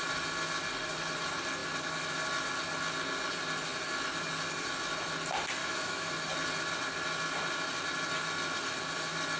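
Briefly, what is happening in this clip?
Steady machine hum with a few scattered sharp clicks and knocks as plastic pet bowls and a can of cat food are handled on a hard floor.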